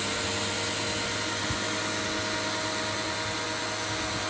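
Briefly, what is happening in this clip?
Greenworks C30 electric pressure washer running, a steady motor and pump whine over the hiss of water spraying from the wide 65-degree black nozzle onto a car wheel.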